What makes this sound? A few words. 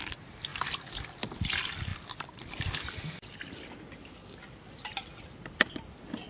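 liquid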